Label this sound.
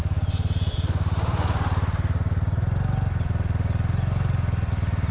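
motorcycle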